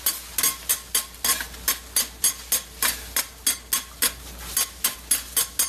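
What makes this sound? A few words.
spatula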